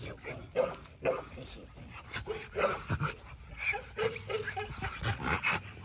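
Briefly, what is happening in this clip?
Chained pit bull-type dog panting hard and whining in long, high drawn-out stretches, with a few barks.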